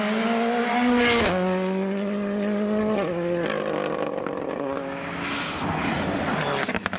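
Ford Fiesta rally car driven hard on a gravel stage, the engine's revs climbing, falling sharply at an upshift with a crack about one and a half seconds in, then climbing again. After a cut about three and a half seconds in, another rally car's engine runs at lower revs, with sharp clicks near the end.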